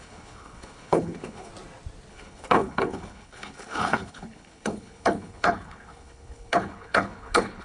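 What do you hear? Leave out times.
Hammer nailing a board onto a wooden roof rafter. There are a few separate knocks.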